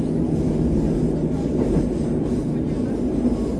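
Moscow metro train running between stations, heard from inside the carriage: a steady rumble of wheels on rail and running gear under a low steady hum.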